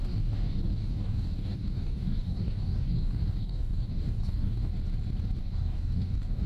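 Steady cabin noise of a Boeing 777-200 airliner low on its approach: a loud, even rumble of the engines and airflow, with a steady hiss higher up.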